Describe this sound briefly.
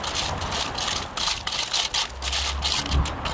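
A rake dragging and spreading rounded landscape stone over weed barrier fabric, the stones clattering and knocking against each other in a quick, irregular series of clicks.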